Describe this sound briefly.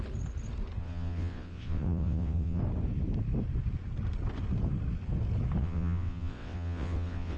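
Wind buffeting the microphone of a mountain bike-mounted camera, over the rumble of knobby tyres rolling on a gravel dirt track. Frequent small clicks and rattles come from the bike jolting over bumps.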